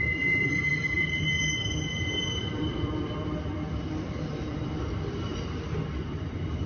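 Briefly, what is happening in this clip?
Freight train of steel-carrying flat wagons rolling past on a curve, with a steady low rumble of wheels on rail.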